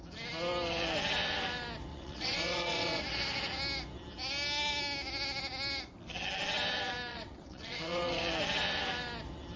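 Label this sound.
sheep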